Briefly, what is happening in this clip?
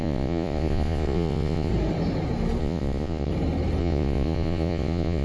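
Alexander Dennis Enviro 200MMC single-deck bus driving, heard from inside the passenger saloon: a constant low engine and road rumble.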